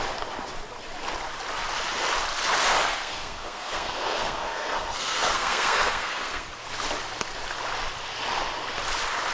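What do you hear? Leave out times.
Waves washing on a sandy beach, with wind on the microphone.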